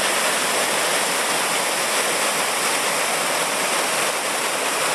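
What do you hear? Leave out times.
Small 2.5 m mountain waterfall pouring over rock into its stream: a loud, steady rush of falling water.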